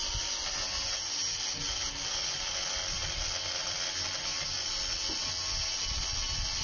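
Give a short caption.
Cordless angle grinder with a cutting disc running steadily as it cuts through a fiberglass panel along a marked line, a continuous high whine.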